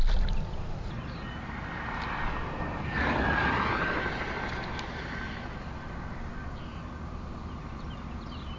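A spotted bass splashing into the water as it is dropped back into the ditch, a sudden low splash right at the start. After it, a quieter steady low rumble with a faint thin whine and a couple of light clicks.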